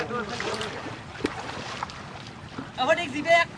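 Voices calling out, loudest about two and a half seconds in, over water sloshing and splashing as netted fish thrash in a shallow tub.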